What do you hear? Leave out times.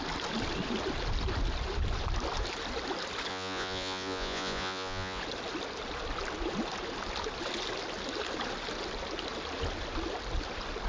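Shallow river running fast over stones, a steady rushing and gurgling, with small splashes as tomatoes are rinsed by hand in the current. A few dull low thumps stand out.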